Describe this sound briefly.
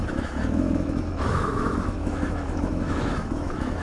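Beta 300 RR two-stroke dirt-bike engine running under the rider over rough, rocky trail, with clatter of the bike over rocks.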